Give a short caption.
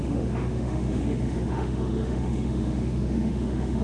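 City bus running, heard from inside the passenger cabin: a steady low drone made of several even hum tones, with passengers' voices faintly over it.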